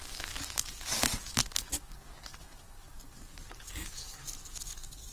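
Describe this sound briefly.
Hands scooping and crumbling a pile of crushed gym chalk powder and lumps, a gritty crunching with many small sharp crackles as the lumps break and the powder falls.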